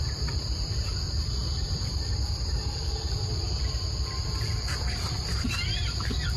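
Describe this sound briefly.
Steady high-pitched chorus of insects such as crickets or cicadas, with a low rumble underneath.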